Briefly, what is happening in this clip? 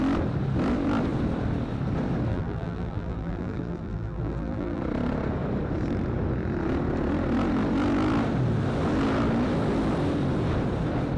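Motocross dirt bike engine heard from on board, revving up and down as the rider works the throttle along the track.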